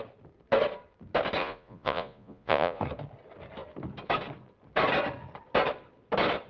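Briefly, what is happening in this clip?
Swords clashing in a duel.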